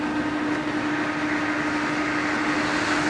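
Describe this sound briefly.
Henschel diesel shunting locomotive running at a slow, steady drone as it moves loaded steel-slab wagons.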